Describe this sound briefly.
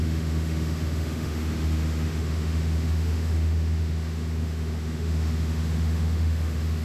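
Van's RV-4 light aircraft's piston engine and propeller running steadily in flight, heard from inside the cockpit.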